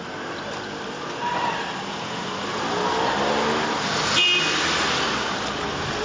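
Busy street traffic noise with a short car horn toot about four and a half seconds in.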